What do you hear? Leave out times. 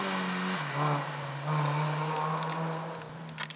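Renault Clio Cup race car's engine revving hard as it passes. Its pitch climbs through each gear and drops at the shifts and when braking for bends.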